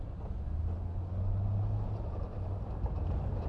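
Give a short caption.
Heavy diesel earthmoving machinery, a wheel loader and a ten-wheel dump truck, running under load with a strong low rumble that rises and falls as the engines rev.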